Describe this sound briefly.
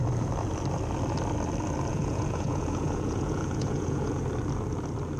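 N-scale model train running along the track: a steady whir and rumble of the running train with a few sharp clicks from the wheels on the rails, a little louder as it comes close.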